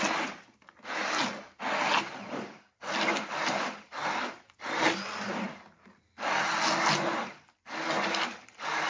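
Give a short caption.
Hand-held immersion blender running in a large steel pot of cooked tomatoes, pureeing them into sauce.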